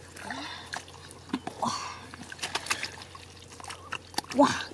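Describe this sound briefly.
Hands splashing and sloshing through a shallow pool of muddy water while groping for fish, with scattered wet slaps and squelches.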